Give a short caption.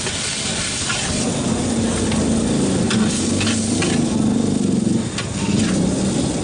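Noodles sizzling on a large flat frying pan, with scattered clacks and scrapes of a metal spatula on the pan as the noodles are stirred and lifted out.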